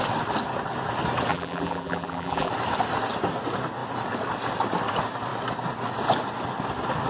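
Wind buffeting the microphone over choppy sea, with water lapping and slapping against the hull of a small boat.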